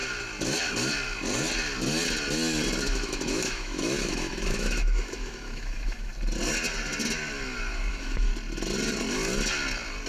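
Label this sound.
dirt bike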